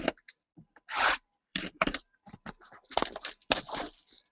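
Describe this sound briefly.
Plastic shrink wrap being torn off a cardboard trading-card box, crinkling and tearing in irregular bursts as the box is handled.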